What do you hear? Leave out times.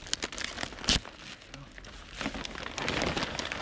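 Packaging wrap on a new snowmobile crinkling and tearing as it is pulled off.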